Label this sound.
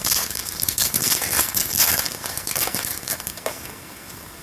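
foil wrapper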